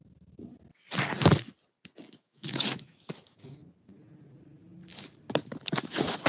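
Irregular bursts of rustling and scraping noise, the loudest about half a second in, with a busier run of them near the end.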